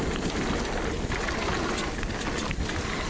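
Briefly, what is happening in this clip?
Mountain bike ridden fast down a dirt trail, heard through a bike- or body-mounted action camera: steady wind rumble on the microphone, with tyre noise and frequent short rattles and knocks over bumps.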